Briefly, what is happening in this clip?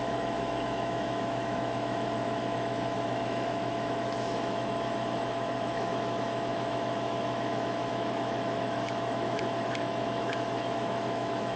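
Steady hum and hiss with a few fixed tones.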